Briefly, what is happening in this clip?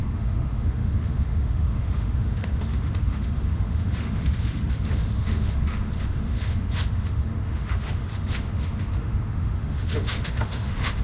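Light scattered clicks and taps of a Belgian Malinois's paws and a man's flip-flops moving on a concrete driveway, over a steady low rumble.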